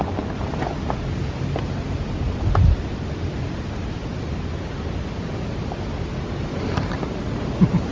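Soft steady hiss of breath blown onto a smouldering tinder bundle of dry grass and leaves to coax the ember into flame, with faint rustling and a soft thump a little under two and a half seconds in.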